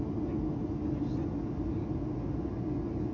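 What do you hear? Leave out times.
Steady jet engine and airflow noise heard inside an airliner's cabin: a dense, even low rumble with no change in level.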